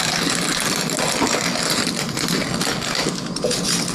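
Hand-twisted pepper mill grinding black peppercorns: a quick, uneven run of small crunching clicks.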